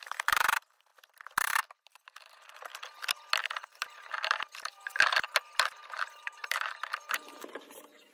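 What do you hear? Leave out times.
Irregular clicks, knocks and small clinking rattles from hands working among the pipes and fittings under a kitchen sink.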